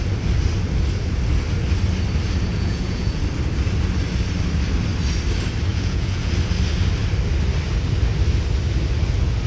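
Norfolk Southern freight train rolling past with a steady low rumble.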